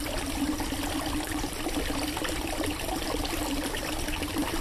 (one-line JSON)
{"title": "Malinica, Klana, water stream", "date": "2008-07-08 12:30:00", "description": "Water stream below a small concrete bridge - you can hear a special: \"concrete reverb effect\" on this recording (-.", "latitude": "45.47", "longitude": "14.38", "altitude": "607", "timezone": "Europe/Ljubljana"}